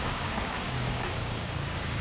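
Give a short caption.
Street traffic.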